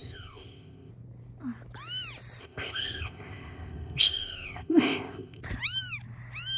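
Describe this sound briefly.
Newborn British shorthair kitten mewing over and over: about ten short, high cries, each rising and falling in pitch.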